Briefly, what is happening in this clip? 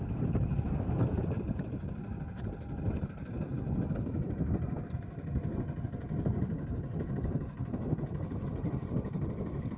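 Single-cylinder engine of an old walk-behind hand tractor running continuously as it works a flooded, muddy rice paddy, its level swelling and easing at times.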